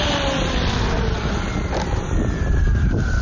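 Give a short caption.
SAB Goblin 500 Sport electric RC helicopter in flight: the whine of its rotors and motor slides down and back up in pitch again and again as it passes and turns, with a low rumble underneath.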